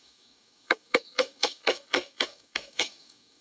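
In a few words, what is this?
knife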